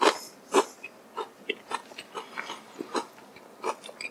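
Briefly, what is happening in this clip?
Close-up biting and chewing of crispy honey-glazed fried chicken (Kyochon Honey Combo), with repeated crisp crunches and wet chewing.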